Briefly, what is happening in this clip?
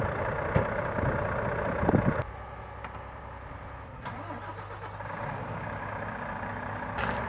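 Heavy diesel engines of a recovery truck and a wheeled excavator running steadily.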